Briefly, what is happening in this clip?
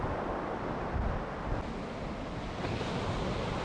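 Small waves breaking and washing up on a sandy beach, with wind rumbling on the microphone.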